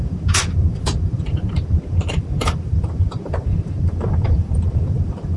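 Irregular small clicks and taps of a hex key and fingertips against the metal mounting bracket and aluminium back of an Apple Cinema Display, over a steady low hum.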